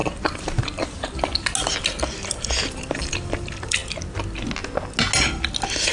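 Close-up mouth sounds of chewing a mouthful of spicy noodles in sauce: many quick, wet smacks and clicks, with a louder cluster of clicks about four and a half seconds in.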